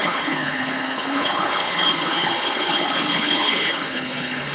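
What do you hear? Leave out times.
Upright vacuum cleaner running over carpet.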